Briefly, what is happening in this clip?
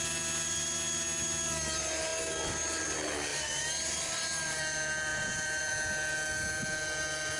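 Align T-Rex 600N nitro RC helicopter's glow engine and rotor running at a high, steady pitch.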